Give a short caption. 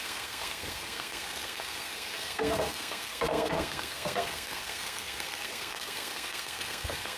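Bamboo poles knocking and clacking as they are handled and fitted into a split-bamboo wall.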